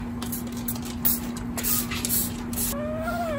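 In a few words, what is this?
cat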